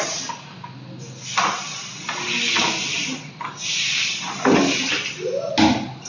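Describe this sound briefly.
Kitchen handling noises.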